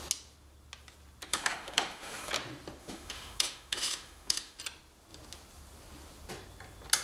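Irregular metallic clicks and taps of hardware and a hand tool on a car battery's terminals as the cable connections are fastened, with a sharper click near the end.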